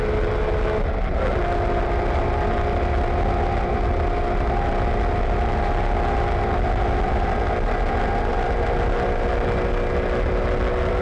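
BMW E46 M3 race car's straight-six engine under hard throttle, heard from inside the cockpit, with loud wind and road noise. The engine note drops with one upshift about one and a half seconds in, then climbs slowly as the car keeps accelerating.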